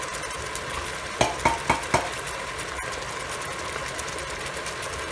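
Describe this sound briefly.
Meatballs sizzling in a rice cooker's pot on the saute setting, a steady crackling hiss.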